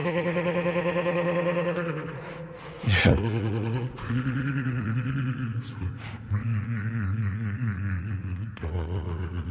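A sung vocal track played back through the Auto-Tune Pro X plugin with an extreme vibrato effect and reverb, the pitch warbling rapidly for the first two seconds. About three seconds in there is a steep swoop in pitch, then a lower, deeper processed voice carries on. It is a deliberately exaggerated, 'totally ridiculous' setting.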